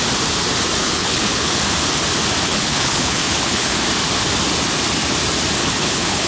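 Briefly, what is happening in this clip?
Broad curtain waterfall pouring into a river pool: a steady, even rush of falling water that holds at the same level throughout.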